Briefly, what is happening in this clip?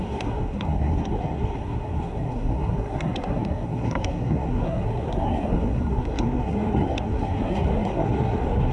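Wind buffeting a helmet-mounted action camera's microphone over the rumble of mountain-bike tyres rolling on a dirt forest trail, with scattered sharp clicks and rattles from the bike.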